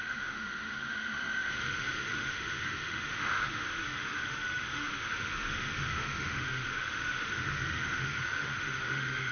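Motorcycle running on the road, heard from the rider's helmet camera: a steady engine drone mixed with wind rush over the microphone.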